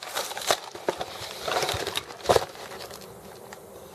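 Cardboard fruit-snack box being torn open at its tab and the lid flap pulled back: a string of short cardboard rips and scrapes, the sharpest near two and a half seconds in, then lighter rustling.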